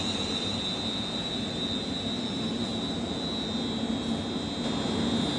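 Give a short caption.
London Midland Class 350 Desiro electric multiple unit running past at speed: a continuous rumble of wheels on rail with a steady high-pitched whine from its traction equipment.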